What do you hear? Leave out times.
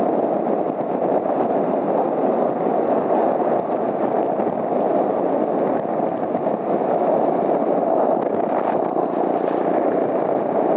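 Honda CBR250R motorcycle on the move: a steady, unbroken rush of wind and engine noise with no changes in pace.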